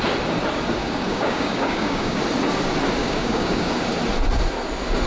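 R62A subway cars running through an underground station: a steady rumble and wheel noise with a few sharp clacks over the rail joints. A deep rumble swells about four and a half seconds in and the sound gets louder.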